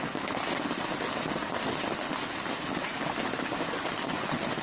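Rain pattering steadily on the hut's plastic-sheet cover, a dense run of small drop ticks.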